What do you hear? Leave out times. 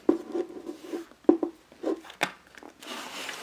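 Unboxing handling of a cardboard tablet box.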